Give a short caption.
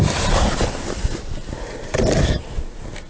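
A cardboard mailing box being handled and scraped, with scattered knocks and rustles.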